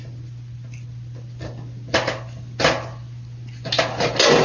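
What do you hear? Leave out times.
Hard clicks and knocks of small parts being handled against a shower panel.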